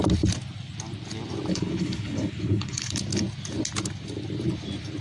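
Lake water splashing and sloshing as fish are worked free of a fishing net by hand, with two loud knocks near the start and scattered small clicks.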